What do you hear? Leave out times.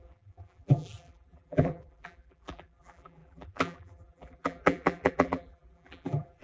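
Handling sounds of hair-dyeing supplies being worked with.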